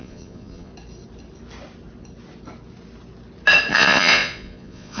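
Kitchen dishes clinking: a quick cluster of several sharp, ringing clinks of glass and ceramic being set down about four seconds in, then one light click near the end.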